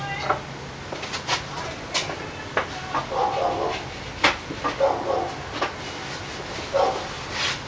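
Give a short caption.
Scattered light clicks and taps of small hand tools being picked up and handled, at irregular intervals.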